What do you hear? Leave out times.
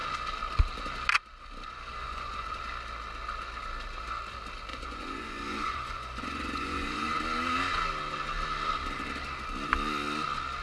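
Dirt bike engine heard from on the bike, its revs rising and falling over and over as the throttle is worked on a rough trail, with a few sharp knocks from the bike over bumps.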